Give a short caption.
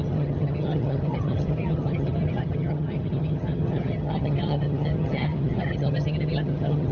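Passenger plane cabin noise in flight: a steady low drone of the engines and airflow.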